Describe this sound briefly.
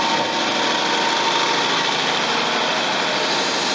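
Caterpillar D6T track-type bulldozer and Caterpillar 352F excavator running steadily while the dozer pushes mud with its blade. Their diesel engines make a constant heavy drone with a steady high whine over it.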